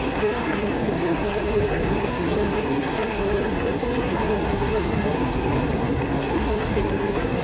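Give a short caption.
Freight train of steel coal hopper cars rolling past at speed: a steady rumble of wheels on rail with clickety-clack over the rail joints.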